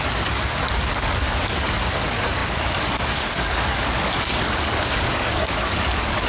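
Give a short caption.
Steady rain falling, an even hiss with a few sharp ticks of drops.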